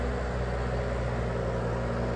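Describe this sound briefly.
John Deere 2640 tractor's four-cylinder diesel engine running at a steady speed while the tractor is driven, an even drone that hardly changes pitch. The engine is freshly cold-started without ether, and the owner says it has no blow-by.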